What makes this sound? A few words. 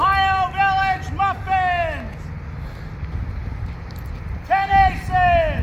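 human voice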